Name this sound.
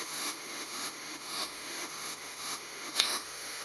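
toothbrush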